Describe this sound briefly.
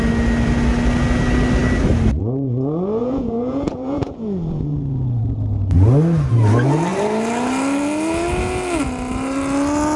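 Engine of a modified 400-horsepower Chevrolet Cobalt with a manual gearbox accelerating hard.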